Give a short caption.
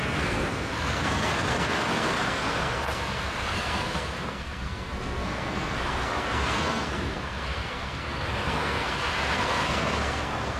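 Small waves breaking and washing up a sandy beach.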